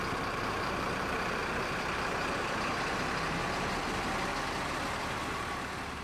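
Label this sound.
vehicle engine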